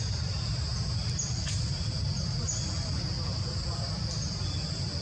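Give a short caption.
Outdoor ambience: a steady high-pitched insect drone.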